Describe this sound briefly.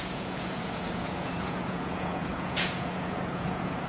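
Stretched 2022 Peterbilt 389's diesel engine running at low speed while the rig maneuvers.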